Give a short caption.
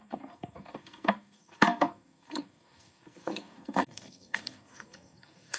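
Scattered clicks and knocks as pipe clamps are worked on a glued-up pine panel.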